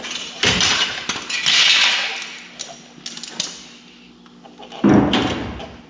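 Sheet-metal wheel arch repair panel being pushed and knocked into place in a pickup bedside's wheel opening: a series of hollow metal thumps and scrapes, the loudest about five seconds in.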